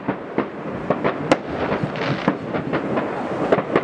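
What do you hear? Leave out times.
Many New Year fireworks going off at once: a continuous rumble of bangs, with frequent sharper, louder cracks at irregular intervals.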